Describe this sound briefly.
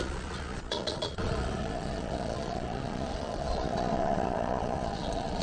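Stir-frying in a steel wok over a gas burner: the burner's steady noise under the steel ladle scraping and clanking against the wok.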